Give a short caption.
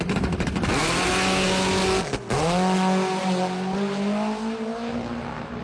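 Drag-racing motorcycle engines at full throttle, loud, with the engine pitch climbing steeply as the bikes accelerate away and dropping off in between. The sound breaks off abruptly a few times.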